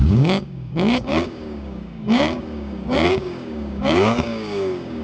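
Supercharged 4-litre V8 of a BMW E92 M3 with an Akrapovic titanium exhaust, revved in about six quick blips, each rising in pitch and falling back to idle.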